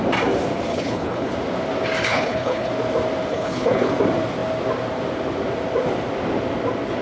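Inside an Ohmi Railway electric train running along the track: a steady rumble of wheels on rail, with a thin, steady high tone through most of it. There are two short hisses, about a half and two and a half seconds in.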